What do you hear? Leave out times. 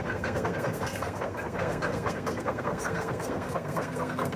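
Hydraulic excavator's diesel engine running steadily, with frequent knocks and rattles from the machine working.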